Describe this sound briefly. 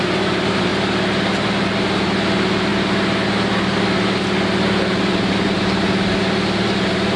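Toyota 86 2.0-litre flat-four engine breathing through a Zeta Performance aftermarket catback exhaust. It idles steadily.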